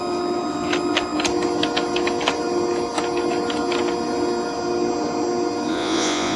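A run of about ten quick, light clicks starting about half a second in and lasting some three seconds, over a steady electrical hum with several faint high tones.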